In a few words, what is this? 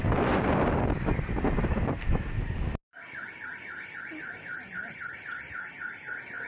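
wind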